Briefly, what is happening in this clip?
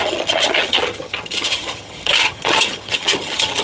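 Thin titanium panels of a small Titanium Goat folding wood stove being handled and slotted together: scattered light metallic clicks, clinks and knocks.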